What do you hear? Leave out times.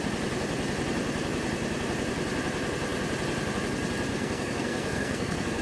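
Mobile rice mill running steadily as it hulls and polishes rice: a dense, even machine hiss with a steady high whine that holds unchanged.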